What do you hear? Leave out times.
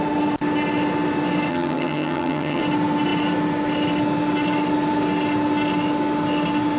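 CNC router spindle milling a circular pocket into oak: a steady machine whine with a rush of air behind it.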